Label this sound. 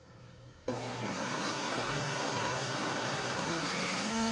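blender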